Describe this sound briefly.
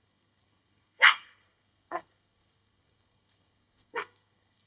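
Small Yorkshire Terrier barking at a snowman it is scared of: short, sharp barks.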